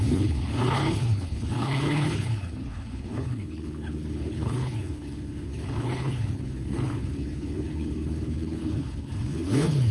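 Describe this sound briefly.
Honda CB750 Four motorcycles' air-cooled inline-four engines running through aftermarket exhaust mufflers, with the throttle blipped again and again so each rev rises and falls sharply.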